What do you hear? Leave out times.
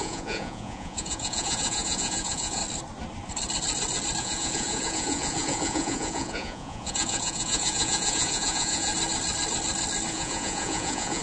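Large scraper cutting the face of a spinning maple disc on a wood lathe: a steady rasping scrape over the lathe's steady hum.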